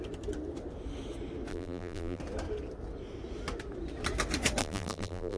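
Domestic pigeons cooing over a low background hum, with a quick run of sharp clicks about four seconds in.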